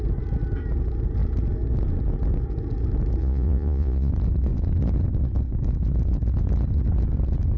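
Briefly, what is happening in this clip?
Wind buffeting the microphone of a camera on a moving bicycle, with road noise from riding on a wet road: a loud, steady low rumble with scattered small clicks.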